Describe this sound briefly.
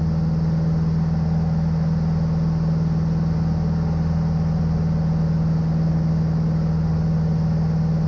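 Cessna 150's four-cylinder Continental O-200 engine and propeller running steadily in flight, heard from inside the cockpit as an even, unchanging drone with a strong low hum.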